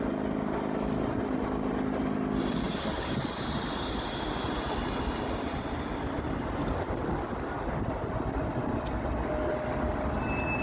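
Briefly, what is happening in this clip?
A Blackpool Balloon double-decker electric tram passing close by on street track.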